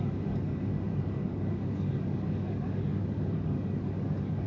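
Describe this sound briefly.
Cabin noise of a turboprop airliner in flight: the engines and propellers make a steady drone with a low hum and a faint thin whine above it.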